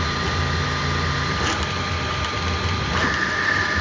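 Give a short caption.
Bambu Lab A1 Mini 3D printer printing, its motors running with a steady hum.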